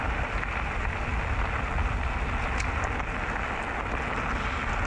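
Steady wind buffeting on the microphone of a mountain biker's action camera, mixed with the rumble of bicycle tyres rolling over a loose gravel track.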